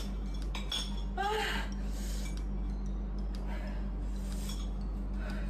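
Cutlery and chopsticks clinking against plates and glassware while two people eat noodles, with one sharp clink about half a second in, followed by a short vocal sound. A steady low hum runs underneath.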